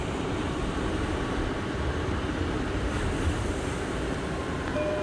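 Steady rumbling noise inside an R179 subway car standing at a station platform, with a short steady tone near the end.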